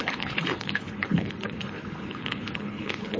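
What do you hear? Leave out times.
Water slapping and lapping against a kayak hull on a choppy sea, with many short clicks and rustles from handling fishing line and gear.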